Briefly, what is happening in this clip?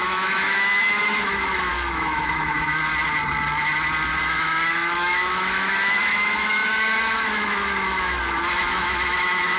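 A 60cc two-stroke kart engine heard up close from the kart itself, running at high revs under racing load.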